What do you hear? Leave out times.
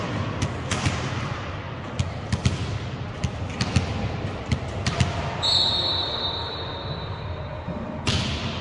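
Volleyballs being hit and bouncing on a gym floor, a string of sharp thumps over a steady background hubbub.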